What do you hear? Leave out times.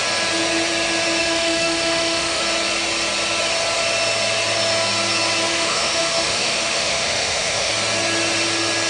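Electric plunge router running steadily at full speed as it cuts along the edge of a timber tabletop. It makes a constant motor whine, with its pitch lines shifting slightly as the bit takes the wood.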